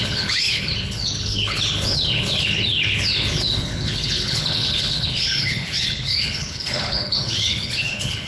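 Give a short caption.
Domestic canaries singing: a continuous stream of fast rolling trills and warbles, broken by a few brief pauses, over a low steady hum.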